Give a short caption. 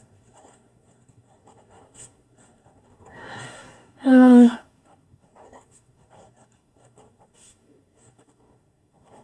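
Pen scratching on paper in short strokes as numbers are written out by hand.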